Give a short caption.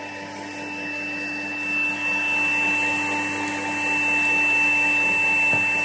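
Vacuum cleaner running steadily, drawing air through a homemade cyclone separator, a steady high whine over the rush of air.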